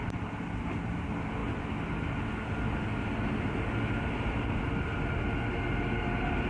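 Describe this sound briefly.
BB 27000-series electric locomotive hauling a container freight train, approaching and growing steadily louder with a low rumble of wheels on the track.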